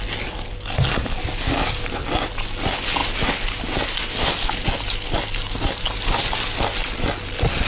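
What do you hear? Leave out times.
Close mouth sounds of someone chewing braised pork large intestine, full of small clicks and crackles. Disposable plastic gloves crinkle as the hands pull the meat apart.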